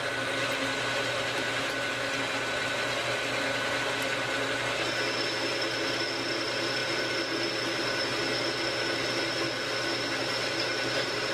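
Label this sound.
metal lathe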